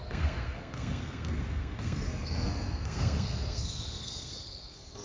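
Basketball game on an indoor court: a basketball dribbled and bouncing on the floor in repeated thuds, with short high squeaks, typical of sneakers on the court.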